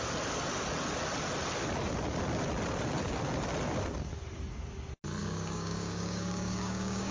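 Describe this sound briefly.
Engines at full throttle in a street roll race from 60 mph, the pitch climbing over and over through the revs under heavy wind noise.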